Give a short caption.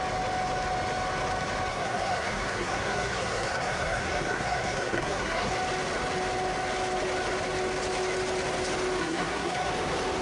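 Claas Jaguar 990 forage harvester chopping maize, its engine and chopper running steadily under load with a high, steady whine over the noise.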